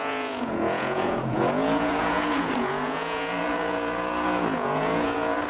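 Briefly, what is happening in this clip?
Pickup truck engine revving hard up and down again and again during a burnout, its rear tyres spinning on the pavement.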